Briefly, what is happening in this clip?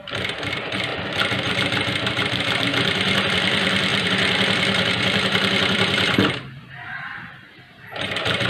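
Industrial lockstitch sewing machine stitching a bias-cut strip of cloth at slow speed.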